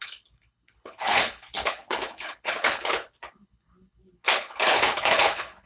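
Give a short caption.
Plastic lip gloss tubes clattering and rattling as a hand rummages through a drawer of lip products: a few short clicks.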